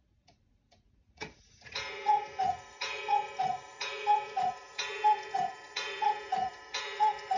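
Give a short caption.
Black Forest cuckoo clock ticking softly.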